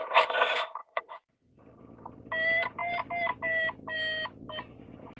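Flytec variometer beeping: five short beeps of one steady pitch in quick succession, after a second of rustling handling noise at the start.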